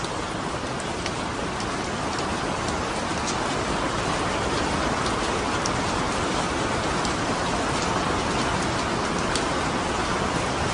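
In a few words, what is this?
rain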